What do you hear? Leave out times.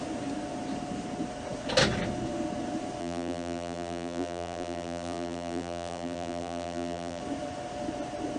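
A package of honeybees buzzing in a steady, dense hum. Scattered clicks and scrapes come from the wooden package box being handled.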